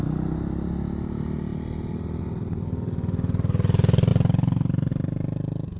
Soundscapes > Other
Supermoto Polish Championship - May 2025 - vol.7 - Racing Circuit "Slomczyn"
Recorded on TASCAM - DR-05X; Field recording on the Slomczyn racetrack near Warsaw, PL; Supermoto Championship. I got closed for this recording, near the racetrack entrance to take the sound in, you can hear it moving right to left.
moto, engine, warszawa, tor, supermoto, motocross, smolczyn, motor, motorbike, racetrack, race, motorcycle